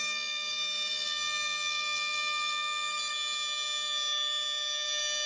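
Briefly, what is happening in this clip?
CNC router spindle running at a steady speed: a constant high-pitched whine with several pitches sounding at once.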